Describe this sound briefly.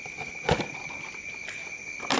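A cardboard retail box and its clear plastic tray being handled: scattered clicks, taps and rustling as the box is opened and the tray slid out.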